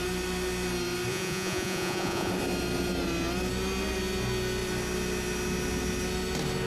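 Snowmobile engine running at a steady speed, its drone holding one pitch with a slight rise about three and a half seconds in, and a short sharp knock near the end.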